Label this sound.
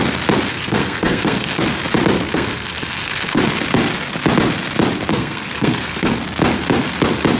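firework cake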